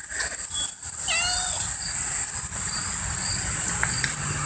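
A cat gives one short meow about a second in.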